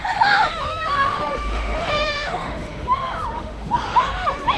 Champs à Nabord - la cour
Cornimont, France, February 2013